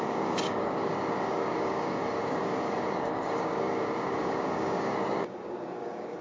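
Propane forge burner running with a steady rushing noise, with a couple of light clicks about half a second in. The sound stops abruptly near the end.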